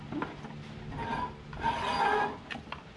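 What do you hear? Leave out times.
Mountain bike tire bead being worked by hand onto a Mavic CrossMax XL Pro rim over a CushCore insert.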